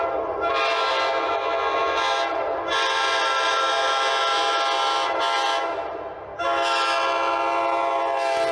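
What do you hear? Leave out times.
Nathan K5LA five-chime locomotive air horn sounding its chord in several long blasts.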